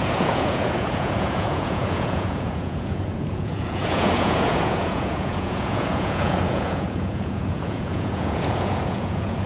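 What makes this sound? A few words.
waves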